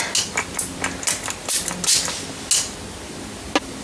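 A pump-spray bottle of Elemis Soothing Apricot Toner being sprayed: a run of short, soft hissing spurts, about two a second, with one more near the end.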